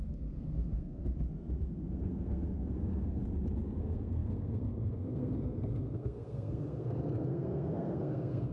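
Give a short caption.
Steady low rumble of tyre and road noise inside a Tesla's cabin, driving over a rough, snow-covered road.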